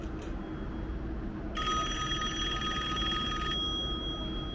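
A telephone ringing: one trilling ring about two seconds long, over a steady background hum. It is an incoming call coming through.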